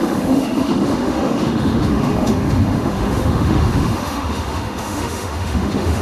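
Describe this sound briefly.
Double-stack intermodal freight train passing.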